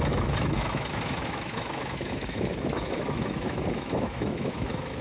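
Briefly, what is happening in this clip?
Scania R114-380's 11-litre straight-six diesel idling steadily.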